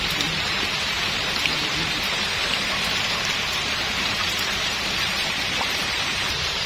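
Steady rain falling on a pond's surface: an even hiss with the odd close drop ticking now and then.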